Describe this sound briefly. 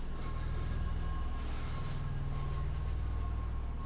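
Steady low mechanical drone with a faint high steady whine, heard inside an empty trailer.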